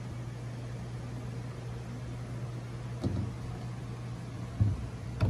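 Steady low mechanical hum of kitchen equipment, with a single knock about three seconds in as the steel bowl and rubber spatula scrape ganache into a stainless steel pan. A quick run of light taps, about five a second, starts near the end.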